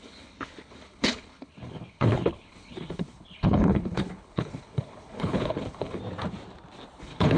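Hard plastic Milwaukee Packout tool boxes knocking and thunking as they are lifted off a stack and set down, with a run of small rattles and clatters between the bigger knocks. A sharp clack comes near the end as the rolling box's telescoping handle is pulled up.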